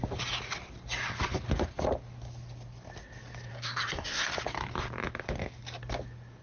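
Pages of a paper instruction booklet being opened and leafed through: several short papery rustles and flaps.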